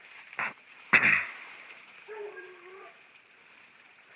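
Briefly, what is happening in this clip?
A dog giving voice in the brush.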